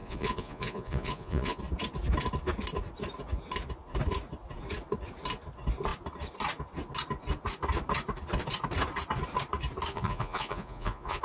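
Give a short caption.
Hand tap in a T-handle tap wrench cutting threads into an aluminium plate.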